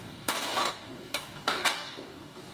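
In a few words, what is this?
serving tongs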